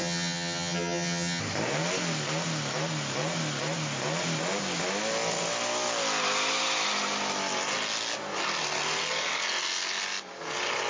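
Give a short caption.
Drag-racing engines of a twin-turbo Chevrolet Camaro SS and a turbocharged 1961 Volkswagen Beetle revving repeatedly, their pitch swinging up and down.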